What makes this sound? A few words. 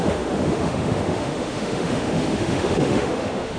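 surf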